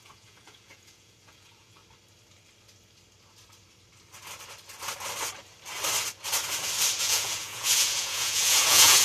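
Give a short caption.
Kitchen handling sounds off camera.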